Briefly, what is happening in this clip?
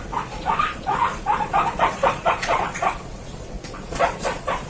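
Guinea pig squeaking.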